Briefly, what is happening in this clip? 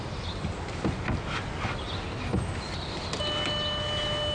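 Wooden bed boards knocking and clicking as they are pressed into the interlocking joints of a small support table inside a car.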